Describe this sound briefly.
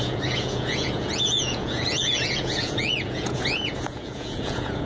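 Birds in a cage of doves: many short high chirps throughout, with now and then a brief flutter of wings, over a steady low hum.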